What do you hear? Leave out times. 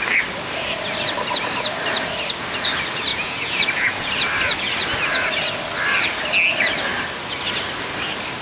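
Several wild birds calling over each other in forest: many quick chirps, whistles and short falling notes, over a steady high-pitched hiss.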